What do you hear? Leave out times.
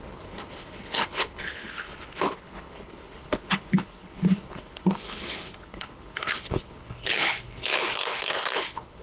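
Unboxing handling noise from a Galaxy S24 Ultra cardboard retail box.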